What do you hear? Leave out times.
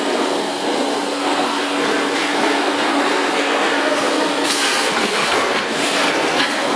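Vertical form-fill-seal packaging machine running, with repeated sharp clacks as its sealing jaws close and cut off filled bags, over a steady mechanical hum and hiss. A steady tone in the hum drops out for a while at times.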